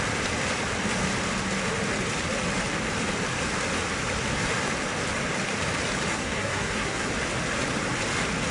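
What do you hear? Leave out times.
Fountain jets splashing steadily into the water of their basin: a continuous, even rush of falling water.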